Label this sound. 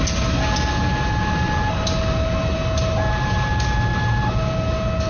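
level crossing alarm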